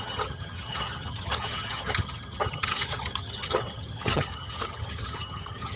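Footsteps on a dirt trail and tall grass rustling and brushing against the camera while walking, with scattered crackles and one sharp knock a little past halfway.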